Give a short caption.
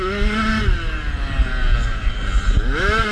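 A 250 cc motocross bike's engine revving hard and dropping back over and over as the rider shifts.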